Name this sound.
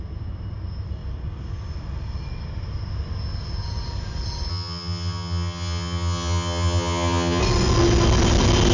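freight train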